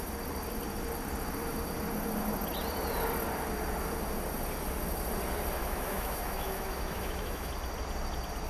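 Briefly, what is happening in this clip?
Tropical forest ambience.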